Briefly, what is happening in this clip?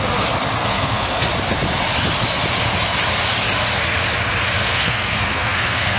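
Jet airliner engines running loud and steady as airliners come in to land.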